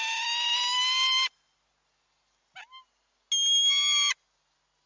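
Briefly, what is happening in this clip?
A bird of prey calling.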